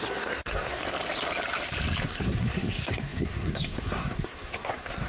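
Metal ladle stirring soup in an aluminium pot, the broth sloshing and dribbling, with a few sharp clinks of the ladle against the pot in the second half.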